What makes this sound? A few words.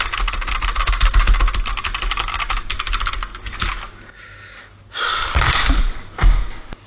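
keyboard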